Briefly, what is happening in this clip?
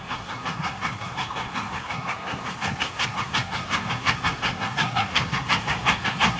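Steam locomotive working a passenger train, its exhaust beating in a fast, even rhythm that grows steadily louder as the train approaches and passes.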